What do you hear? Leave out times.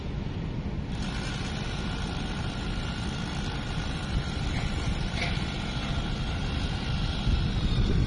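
Wind buffeting a phone microphone in gusts.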